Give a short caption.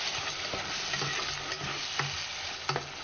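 Tomato sauce with sausage and vegetables sizzling in a non-stick pot, with a steady hiss and scattered knocks of a spatula against the pot as it is stirred.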